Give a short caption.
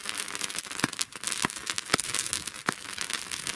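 Lidl 'Matrix' consumer firework battery firing: dense crackling from the shots and crackling stars.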